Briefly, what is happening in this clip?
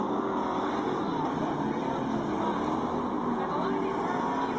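Several dirt-track stock cars racing at once, their engines blending into one loud, continuous sound. Engine notes rise and fall as the cars go round the track.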